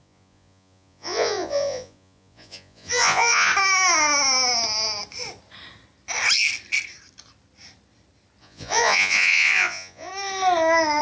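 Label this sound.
baby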